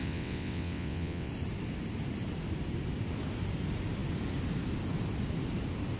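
Steady rush of ocean surf mixed with wind on the microphone, even throughout with no distinct events.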